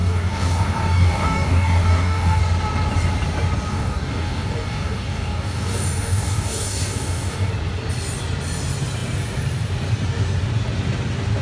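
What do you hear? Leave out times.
Nathan K5LLA five-chime horn on a GE ET44AC locomotive blowing long, long, short, long.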